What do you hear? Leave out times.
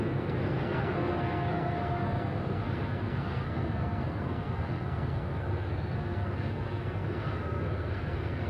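Several Union Pacific diesel locomotives hauling a freight train, their engines running with a steady low drone heard from a distance.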